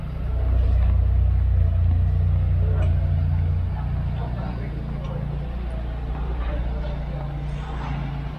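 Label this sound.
car engine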